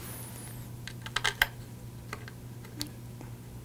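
Light clicks and ticks of the Noctua NH-L9i heatsink's mounting screws being threaded in by hand from the back of a motherboard: a short cluster about one and a half seconds in, then a couple of single clicks, over a steady low hum.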